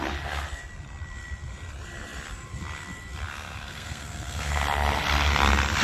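Electric 700-size RC helicopter (SAB Kraken 700) in flight, its rotor blades and motor whine running steadily. The sound grows louder and fuller about five seconds in.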